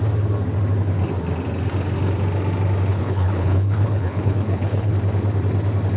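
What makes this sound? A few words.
tractor engine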